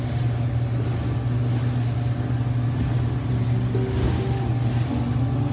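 Motorboat engine running steadily at speed, with water rushing and splashing in the churning wake.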